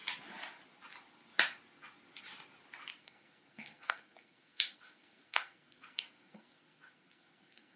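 Scattered sharp clicks and light taps of small hard parts being handled and pressed together, as the frame of a broken iPod is fitted back on. The clearest clicks come about one and a half, four and a half and five and a half seconds in, with quiet gaps between.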